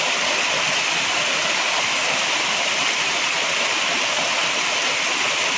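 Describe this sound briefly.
Muddy river water rushing steadily past.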